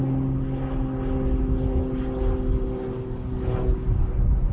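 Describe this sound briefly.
Boat's outboard motor running at a steady pitch.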